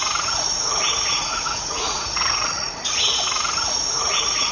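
A chorus of insects shrilling: a steady high tone with a rougher pulse that swells about once a second.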